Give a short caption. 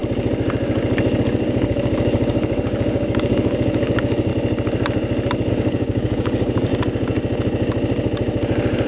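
Kawasaki KLR's single-cylinder engine running steadily while the motorcycle rides in rain, over a hiss of wind and wet road.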